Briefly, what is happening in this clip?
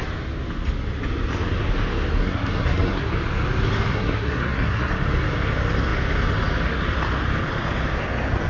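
Road traffic on a city street.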